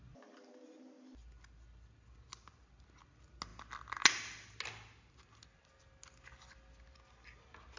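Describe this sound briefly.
Hands squishing, poking and stretching slime: a series of separate crackly, popping squelches, about seven in all.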